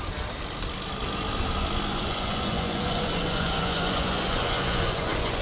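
An engine running steadily in the background, a low hum that grows slightly louder.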